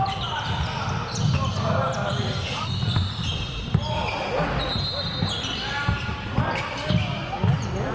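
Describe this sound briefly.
A basketball game in a gym: the ball bouncing on the hardwood court, with indistinct voices of players and spectators throughout.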